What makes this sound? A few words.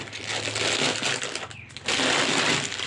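cellophane wrap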